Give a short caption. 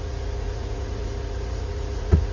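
Computer mouse clicking on a browser scrollbar, heard as soft low thuds over a steady low hum.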